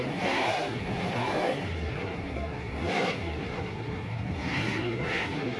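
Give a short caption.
Monster truck's supercharged V8 revving hard, its pitch rising and falling in repeated surges as the truck drives and turns on dirt.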